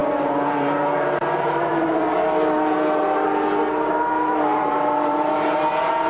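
Racing sidecar outfits' two-stroke engines running hard at high revs, several machines together making a steady high whine. The pitch rises near the end as they pull out of the corner.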